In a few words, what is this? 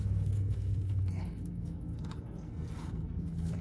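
car engine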